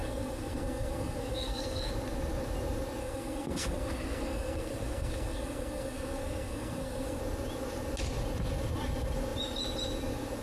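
Steady low outdoor noise, with two sharp knocks about four and eight seconds in and a few short bird chirps.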